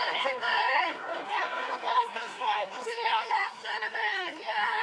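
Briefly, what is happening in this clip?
Several raised voices overlapping, press photographers calling out at once to get the posing group's attention.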